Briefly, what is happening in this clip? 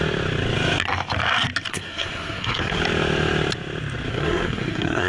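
Enduro dirt bike engine running and revving up and down under changing throttle on a rough trail. Several sharp knocks and a few brief drops in the sound break in along the way.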